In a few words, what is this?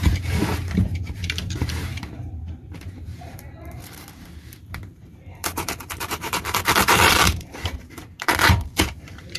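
utility knife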